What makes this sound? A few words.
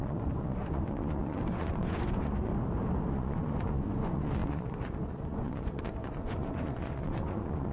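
wind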